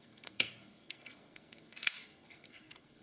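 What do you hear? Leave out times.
Small clicks and taps of a Wera screwdriver and bit being fitted together and turned to back a screw out of the white plastic housing of an IKEA TRETAKT smart plug, with a few sharper knocks of tool and plug being handled.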